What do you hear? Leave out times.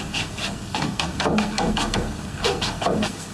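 Pieces of elm being handled and rubbed together on a workbench: a run of short wooden scrapes and knocks.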